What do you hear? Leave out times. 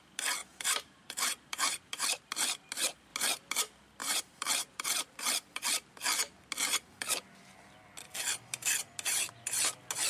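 A whetstone scraped by hand along the steel cutting blade of a brush cutter to sharpen it.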